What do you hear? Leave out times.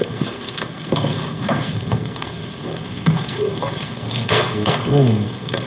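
Pancakes frying in nonstick pans, sizzling steadily, with frequent taps and scrapes of metal spatulas against the pans as they are worked and flipped.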